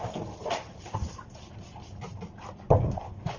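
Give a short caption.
Dishes being washed by hand in a sink: plates and utensils knocking and rubbing under gloved hands, in short irregular clatters.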